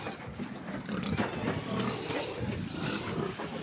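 Pigs grunting in a livestock truck's crate, a low, rough, irregular sound.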